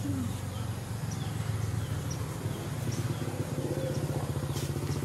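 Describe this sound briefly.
A rooster crowing in a village yard over a steady low hum.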